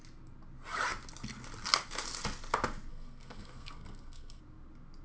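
Hands tearing open a hockey trading-card box and its wrapping: a few short, papery rips with crinkling and handling noise between them.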